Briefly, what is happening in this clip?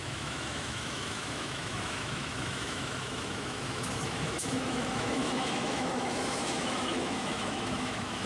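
Diesel locomotive of Indonesian railways (KAI) running on the track, a loud, steady engine hum with a few sharp clicks.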